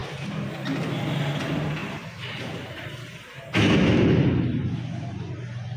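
A sudden loud bang about three and a half seconds in that dies away over about a second, over a low steady hum.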